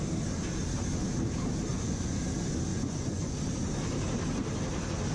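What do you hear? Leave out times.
Steady running noise in the cab of an LNER Class A4 steam locomotive under way at speed: a continuous loud rumble and rush of the engine, wheels and track.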